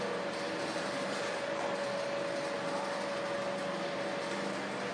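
Automatic egg collection conveyor of a layer chicken cage system running: a steady mechanical hum with a constant whine, and a single click just under two seconds in.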